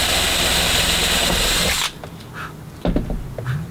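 Cordless drill running steadily at full speed as it bores a small starter hole through a fiberglass shell, stopping suddenly about two seconds in. A single knock follows about a second later.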